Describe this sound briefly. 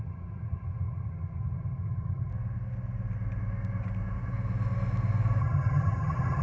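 GE Class 70 diesel locomotive running light engine past, its V16 engine drone growing louder as it approaches and fading as it goes away.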